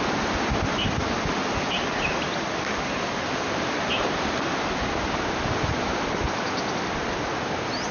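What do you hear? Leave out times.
Outdoor ambience in dry scrub forest: a steady hiss.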